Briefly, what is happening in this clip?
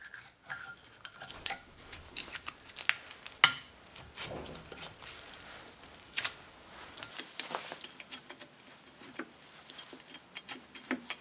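Steel hand-tool blades scraping and tapping over a wooden plug set in a porous millstone, working off squeezed-out glue, in scattered short scrapes and clicks.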